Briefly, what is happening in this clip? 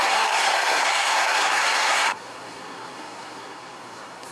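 Tennis ball struck and bouncing on a hard court in a rally.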